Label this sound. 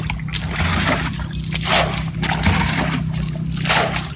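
water splashing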